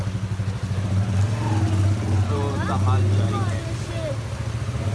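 Small motorcycle engine running steadily with a low drone, a little louder through the middle, with voices talking over it.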